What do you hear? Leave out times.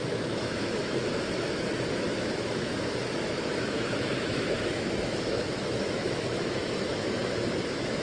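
Creek water spilling over a low cascade of logs and rocks, a steady rushing.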